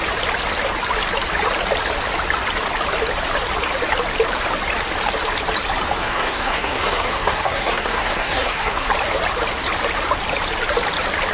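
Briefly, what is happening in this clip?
A stream flowing steadily, a continuous babble of trickling and splashing water.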